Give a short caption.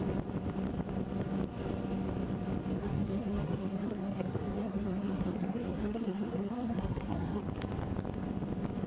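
DJI Phantom 2 quadcopter's motors and propellers buzzing steadily, heard through the GoPro camera mounted on it, over a rush of wind noise.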